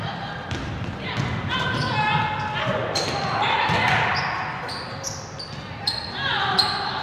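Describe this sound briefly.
Live basketball game sound in an echoing gym: a ball bouncing on the hardwood, sneakers squeaking in short, high-pitched chirps, and players and coaches calling out.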